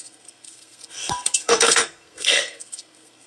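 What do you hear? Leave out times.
Hard clear-plastic iMac G3 speaker housing pieces clicking and clattering as they are handled and fitted together.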